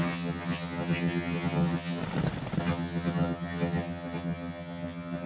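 Herd of young American Paint Horses galloping on grass turf: a dense, irregular drumming of many hoofbeats that grows weaker near the end as the herd runs off.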